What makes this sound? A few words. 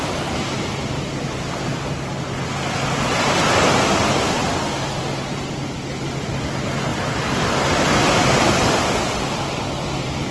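ocean waves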